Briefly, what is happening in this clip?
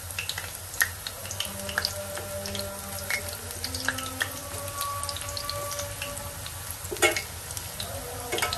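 Balls of rice-and-urad-dal batter deep-frying in oil in a stainless steel pan, crackling and popping steadily, with a few louder clicks as a spoon turns them against the pan.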